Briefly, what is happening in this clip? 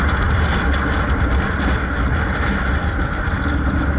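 Honda NC750X motorcycle's parallel-twin engine running at low revs as the bike rolls slowly, a steady low rumble with road and wind noise.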